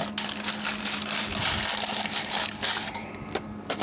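Crumbled Oreo cookie pieces being spread by hand over baking paper in a cast iron skillet: irregular rustling of the paper and light clicks of the cookie bits, thinning out after about three seconds.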